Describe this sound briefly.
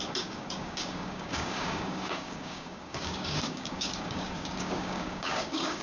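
Cardboard shipping box being opened by hand: a box cutter slitting the tape.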